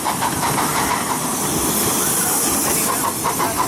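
10¼-inch gauge 4-6-2 miniature steam locomotive, a model of an LMS Coronation-class Pacific, running slowly with a quick, regular beat about five a second. A hiss of steam rises from about two seconds in and fades again about a second later.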